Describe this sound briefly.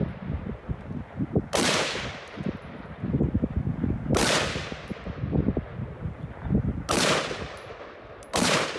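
AR-15 rifle chambered in 6.8 mm fired in single, unhurried shots.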